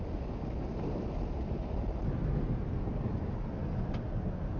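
Steady rush of wind and road noise from a car driving at speed, heard from inside the car.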